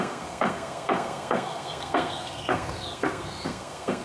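Footsteps on a hard path, about two steps a second, each a sharp knock.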